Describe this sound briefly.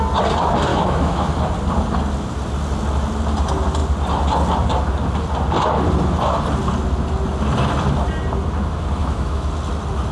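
Diesel engines of two crawler excavators, a Zoomlion among them, running steadily under load.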